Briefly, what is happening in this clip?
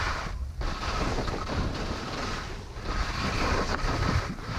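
Skis scraping and sliding down a steep snow couloir, with wind rushing on a helmet camera's microphone.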